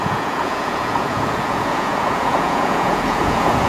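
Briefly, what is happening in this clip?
Class 166 Networker Turbo diesel multiple unit approaching. Its diesel engines and its wheels on the rails make a steady rumble that grows louder as it nears.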